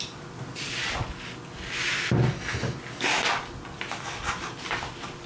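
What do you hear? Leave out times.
A plastic toy train engine pushed and rubbed back and forth over a paint-covered paper canvas on a table, in repeated bursts of scraping and rubbing, with an occasional knock of the toy against the tabletop.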